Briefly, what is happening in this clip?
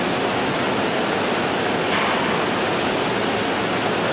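Running poultry-processing line machinery, an even, unbroken rush of noise with no rhythm or pitch.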